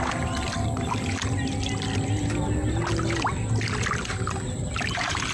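Hands sloshing and groping through shallow muddy water while feeling for fish by hand, with irregular small splashes that come thicker about five seconds in.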